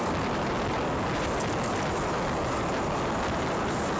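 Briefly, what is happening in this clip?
Steady rush of wind on the microphone and traffic noise while riding.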